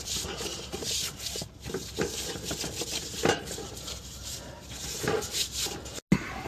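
A cloth wipe rubbing and scrubbing over the sheet-steel dead-front cover of a breaker panel in short, uneven strokes, with a light tick about three and a half seconds in.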